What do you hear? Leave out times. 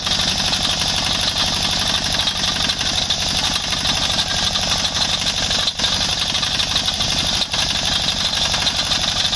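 Small motor vehicle's engine running steadily and loudly, heard close from on board as the vehicle moves.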